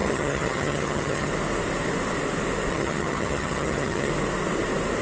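Steady, even rushing noise with no separate events: background room noise.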